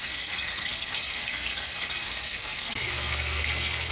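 Water trickling and flowing steadily in an aquaponics settling tank. A low steady rumble comes in about three seconds in.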